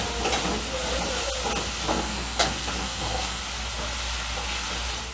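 Chopped onion sizzling in hot oil in a frying pan, a steady hiss with a couple of light clicks against the pan.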